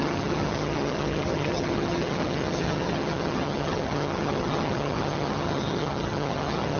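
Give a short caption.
Steady rushing wash of ocean surf breaking on the beach.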